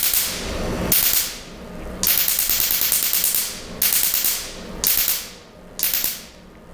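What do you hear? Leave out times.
A tattoo-removal laser firing rapid pulses into tattooed skin, each pulse a sharp snap.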